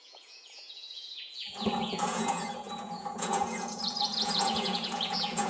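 A miniature water pump starts about two seconds in and hums steadily, with water pouring from the model hand pump's spout into a small steel bucket.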